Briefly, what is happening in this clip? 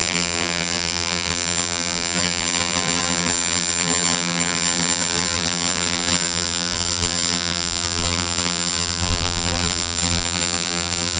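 Steady aircraft turbine engine noise with a constant high-pitched whine over a low rumble that swells and fades unevenly.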